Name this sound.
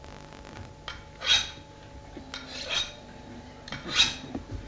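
knife sharpening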